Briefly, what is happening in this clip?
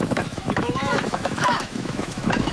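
Horses galloping, a rapid clatter of hoofbeats, with men shouting and yelling over it.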